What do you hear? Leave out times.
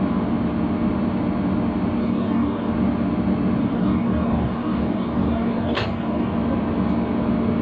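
Diesel locomotive engine running steadily under light load as the loco creeps along the track.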